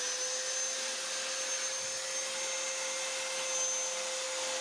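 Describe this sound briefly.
Hand-held electric die grinder with a ball burr running at a steady high whine while it carves wood.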